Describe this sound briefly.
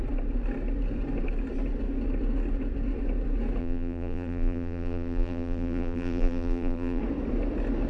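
Steady rushing wind and road noise on a GoPro Hero 5 Black's microphone during a bicycle ride, heaviest in the low end.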